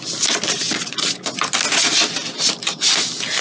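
Rustling and crinkling of craft-kit packaging as a sheet of clear stamps is lifted out and set aside: a run of short, irregular rustles.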